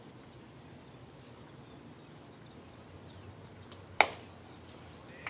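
One loud, sharp crack of a baseball bat hitting a pitched ball, about four seconds in, with a short ringing tail, over faint open-air ballpark background.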